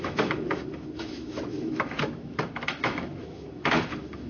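Irregular clicks and knocks of hard plastic and metal parts being handled in a car's engine bay as the radiator cooling fan assembly is worked out. The loudest knocks come about three and four seconds in.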